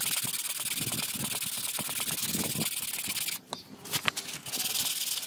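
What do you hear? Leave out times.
Hand-sanding with P220 sandpaper rubbed back and forth over a small part.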